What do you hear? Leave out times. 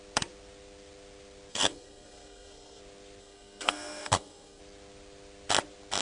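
Electric arc welder tack-welding three steel nuts together: six short bursts of arc crackle.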